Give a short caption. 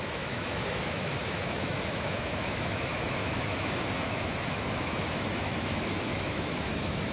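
River water pouring over a low weir into churning whitewater: a loud, steady rushing roar.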